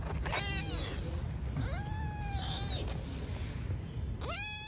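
Young kitten meowing: three high-pitched meows, a short one, a longer drawn-out one, and the loudest near the end.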